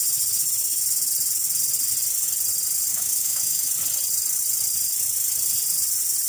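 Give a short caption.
Steady high-pitched drone of forest insects, with a few faint taps as bamboo slats are fitted into a frame.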